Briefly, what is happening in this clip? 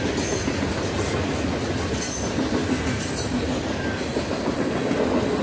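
Freight train cars rolling past close by: a steady rumble of steel wheels on the rails, with sharp clicks as the wheels cross rail joints. The loudness swells and eases as the cars go by.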